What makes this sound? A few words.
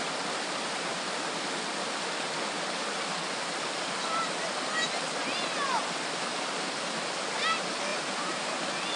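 waterfall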